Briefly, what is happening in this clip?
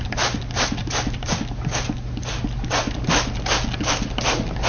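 Trigger spray bottle of water squirted over and over onto a quilt.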